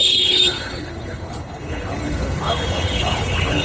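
A vehicle horn sounds once, loud and steady for under a second at the start, and a fainter horn tone returns near the end, over street traffic noise.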